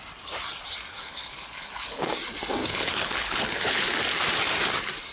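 Knife sawing through a crusty bread roll, the crust crackling, denser for a couple of seconds past the middle, with one sharp knock about two seconds in. Underneath, a meatball sizzles in butter in a small pot on a spirit stove.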